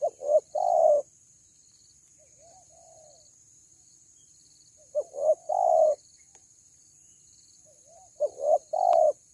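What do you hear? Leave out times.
Spotted dove cooing.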